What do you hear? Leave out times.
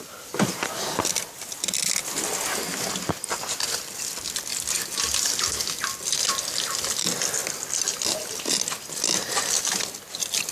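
Filleting knife cutting through a snapper's flesh and scraping along its bones, with irregular crunches and sharp clicks.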